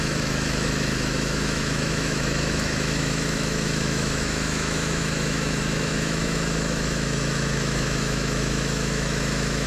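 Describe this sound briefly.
Toro GrandStand MultiForce stand-on machine's engine running steadily, heard close up from on board, as it pushes snow with its front plow blade.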